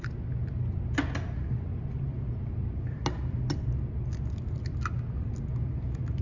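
Eggs tapped and cracked open over a glass mixing bowl of brownie batter: a few sharp taps of eggshell, spaced a second or two apart, over a steady low room hum.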